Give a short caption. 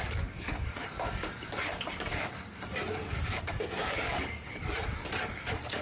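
Irregular clicks, taps and scrapes of metal hand tools working against a concrete tank.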